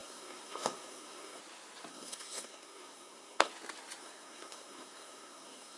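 Handling sounds: a sharp tap about half a second in, a brief rustle of paper as a folded instruction leaflet is opened, then a sharper click just before the leaflet is held up.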